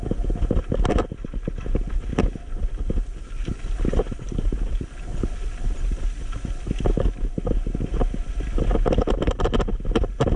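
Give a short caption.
Riding noise of an e-bike on a rough dirt track: a steady low rumble of wind buffeting the microphone, with the frequent knocks and rattles of the bike jolting over stones and bumps.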